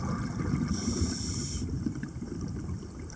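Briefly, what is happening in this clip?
Scuba diver breathing underwater through a regulator.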